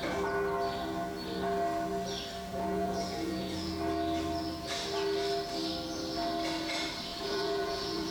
Berlin Bürknerstr., backyard window - summer sunday morning
warm and light summer morning. church bells sound changing with the wind.
Berlin, Germany, June 2010